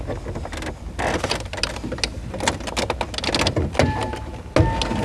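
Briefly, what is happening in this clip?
An old, cracked plastic dashboard defrost panel being pried up by hand from the base of a Dodge Charger's windshield: an irregular run of sharp clicks, snaps and creaks as the trim clips pop loose, with scraping and rubbing of plastic between them.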